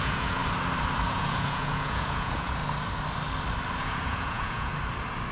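Steady hiss of vehicle tyres on a rain-wet road, with a low rumble underneath and a couple of faint ticks near the end.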